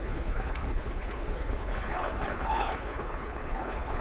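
Footballers' distant shouts and calls across the pitch, a few short cries around the middle, over a steady low rumble.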